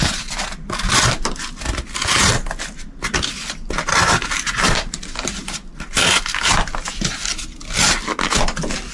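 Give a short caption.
Ozark Trail D2 folding knife slicing through corrugated cardboard in many short, irregular cutting strokes.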